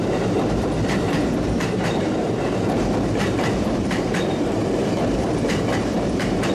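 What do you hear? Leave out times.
JR East E257 series 5000 electric multiple unit passing close at speed: a loud steady rumble with a rapid clickety-clack of wheels over rail joints.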